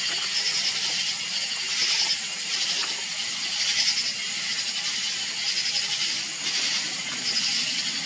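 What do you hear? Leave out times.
Night insects chirping in a steady, rhythmic chorus of high-pitched pulses.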